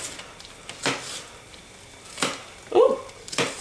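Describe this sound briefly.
Kitchen knife cutting an onion on a paper plate.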